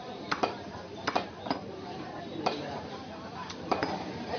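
Butcher's cleaver chopping beef on a wooden log chopping block: a string of sharp, irregular chops, about eight of them.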